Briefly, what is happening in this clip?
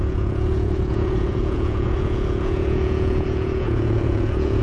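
Kawasaki KLX140R L dirt bike's single-cylinder four-stroke engine running while ridden, its pitch rising and falling with the throttle.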